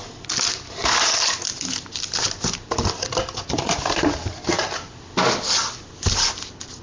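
Trading-card packs and cards being handled: irregular crinkling and tearing of the pack wrappers, with a few sharp taps as cards and packs are set down on the table.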